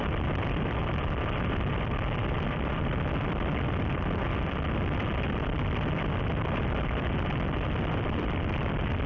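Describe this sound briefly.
Honda CBR1000RR Fireblade's inline-four engine at a steady cruise, heard through heavy wind rush on a bike-mounted camera. Very loud and even, with no revving or change of pitch.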